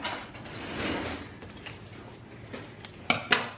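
A small sealed charm package being pried and torn open by hand: rustling and crinkling of its wrapping, then two sharp clicks about three seconds in.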